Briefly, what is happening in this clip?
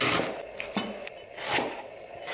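Nakiri knife chopping an onion on a cutting board.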